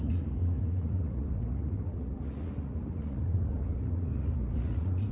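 A steady low hum of background noise, with a few faint soft ticks.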